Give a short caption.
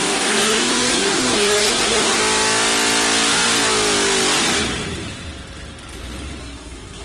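A 329 cu in big-bore short-stroke small-block Chevy V8 (400 block, 283 crankshaft) on an engine dyno, pulling loud at full throttle with its pitch slowly rising.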